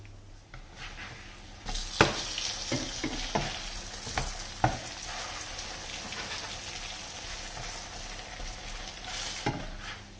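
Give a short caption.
Roti canai frying in oil in a non-stick pan.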